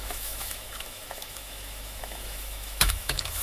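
Typing on a computer keyboard: scattered keystrokes, with a louder cluster of clicks about two and a half seconds in, over a steady low hum.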